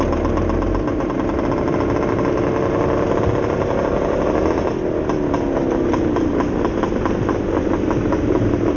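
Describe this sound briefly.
Vehicle engines running on the move, heard from inside a moving vehicle.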